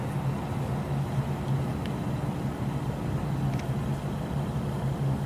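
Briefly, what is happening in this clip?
A steady low mechanical hum, like a motor running, holds at one pitch throughout. A few faint light clicks come through it.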